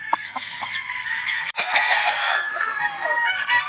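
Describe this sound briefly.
Many gamefowl roosters crowing over one another, call after call in overlapping bouts that swell and fade.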